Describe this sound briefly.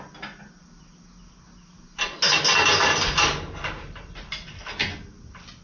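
Scattered clanks, knocks and creaks from a steel pickup bed hanging on an engine hoist's chain as it is lowered and settled onto the truck frame.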